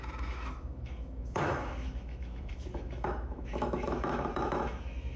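Small hard objects being handled and set down: one sharp clink about one and a half seconds in, then a flurry of lighter clinks and clicks a little later.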